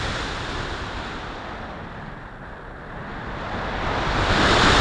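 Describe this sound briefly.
High-power rocket on a Cesaroni H87 IMAX motor, heard from a camera riding on the rocket.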